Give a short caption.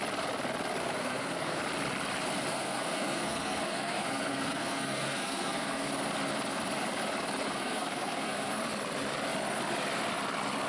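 Airbus AS350 B3 Écureuil helicopter running on the ground, its single turboshaft engine and main rotor making a steady loud whine and rotor noise.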